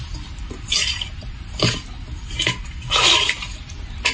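Wet, salted bitter gourd (karela) slices being handled and pressed by hand on a plate of cornflour and sesame seeds: about five short, soft wet squishes.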